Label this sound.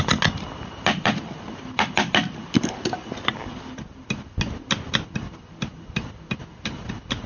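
hammer and chisel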